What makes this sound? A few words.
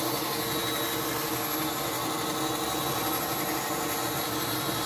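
band saw, disc sander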